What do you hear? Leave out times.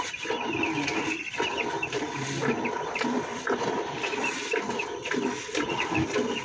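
Cow being hand-milked: thin jets of milk squirting in a quick, uneven rhythm into an aluminium bucket. Birds chirp and chickens call in the background.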